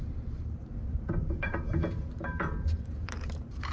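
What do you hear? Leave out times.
Metal clicks, clinks and taps as new brake pads are worked into a rear disc-brake caliper by hand and with a hand tool.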